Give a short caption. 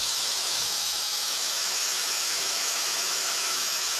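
Angle grinder with a sanding disc running and sanding a wooden knife handle, a steady high-pitched grinding noise.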